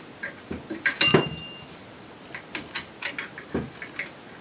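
Scattered light clicks and taps of small metal parts and tools as a pistol grip is worked onto an AK-pattern rifle's receiver. One brief metallic clink rings for about half a second, about a second in.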